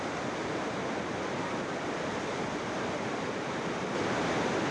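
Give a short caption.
Mountain torrent in flood, its muddy water carrying stones and branches.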